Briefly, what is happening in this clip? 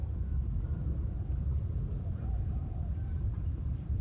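Hands groping through shallow muddy water and soft mud while feeling for crabs in their burrows.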